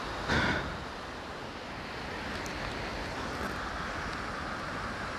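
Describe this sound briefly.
Water rushing steadily over a low concrete weir and churning white below it.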